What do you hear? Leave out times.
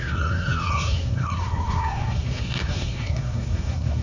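Newborn puppies whining and squeaking as they crowd the mother dog's teats to nurse, in about four short bouts of thin, wavering high-pitched cries over a steady low hum.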